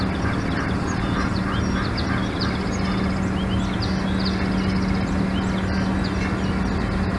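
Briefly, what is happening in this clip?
Birds chirping.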